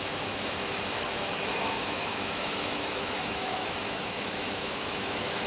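HOMAG CNC woodworking machining center running, a loud, steady rushing noise.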